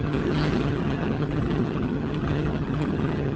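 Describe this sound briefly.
Dirt bike engine running steadily, with a few sharp knocks along the way.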